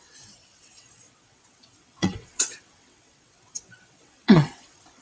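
A few short clicks and cracks of boiled snow crab leg shells being broken and picked apart by hand, with brief eating noises, over a quiet room.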